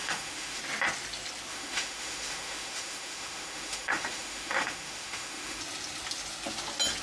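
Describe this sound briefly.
Chopped onions frying in hot oil in a metal kadhai.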